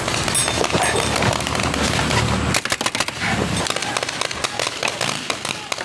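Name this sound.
paintball marker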